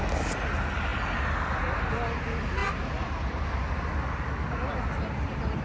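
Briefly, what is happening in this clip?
City street ambience of road traffic passing close by, with a heavy low rumble and a hubbub of people's voices.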